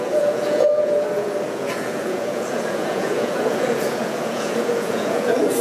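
Indistinct voices chattering in a large hall, with an accordion sounding a single held reed note for about a second near the start.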